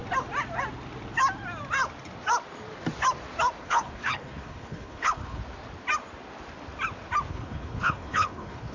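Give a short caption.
A dog barking and yelping over and over in short, sharp cries.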